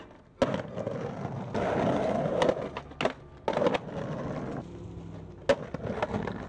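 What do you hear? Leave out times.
Skateboard wheels rolling over rough, cracked concrete, broken by several sharp clacks and knocks of the board, two of them especially loud.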